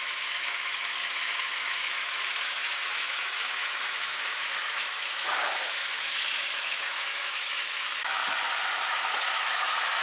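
Strips of beef sizzling in hot oil in a wok as they brown, a steady crackling hiss. A wooden spoon scrapes against the wok once about five and a half seconds in, and the sizzle gets louder a couple of seconds later.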